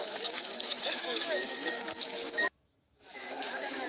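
A crowd of many people talking at once, with a few sharp clicks among the voices. The sound cuts out almost completely for about half a second a little after the middle, then fades back in.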